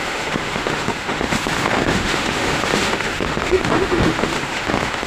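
Light rain pattering on leaves as a steady hiss full of small drop ticks, mixed with the swish of wet undergrowth brushed by someone walking through it.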